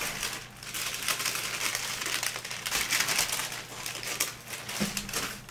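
Brown kraft packing paper and a black nylon drawstring bag crinkling and rustling as hands pull them apart to unwrap a basketball, the crackling most intense at the start.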